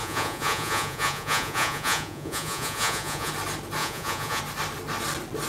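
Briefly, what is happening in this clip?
Black marker nib scratching on paper in quick, repeated strokes, filling in solid black areas of an ink drawing. Faint.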